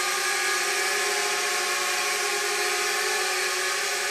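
Eachine E52 folding pocket quadcopter hovering in place, its four small motors and propellers giving a steady whine that holds one pitch.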